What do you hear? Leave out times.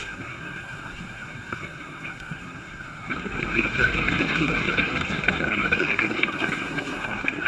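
Scuba diver breathing through a regulator underwater.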